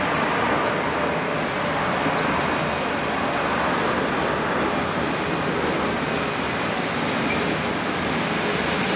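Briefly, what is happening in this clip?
Boeing 787-9 airliner's twin turbofan engines at takeoff thrust: steady jet engine noise through the takeoff roll and climb-out.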